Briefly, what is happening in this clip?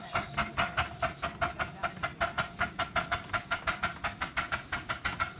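Miniature steam locomotive chuffing as it pulls a loaded passenger car away.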